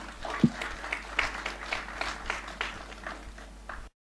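Audience applause at the end of a talk, heard as a scattering of separate claps rather than a dense roar.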